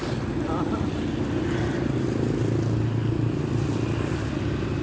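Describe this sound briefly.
Steady engine noise of motor traffic, motorcycles among it, passing close by on a wet bridge.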